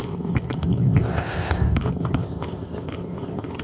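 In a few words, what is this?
wind and water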